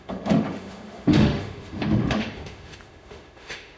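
Metal knocks and clanks as a steel pellet pizza oven's fold-out legs are swung into place and the oven is set down upright on a table; about four knocks, the loudest about a second in.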